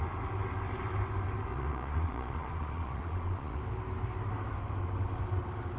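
Steady low hum with a hiss above it, unbroken throughout, like distant engine or traffic rumble.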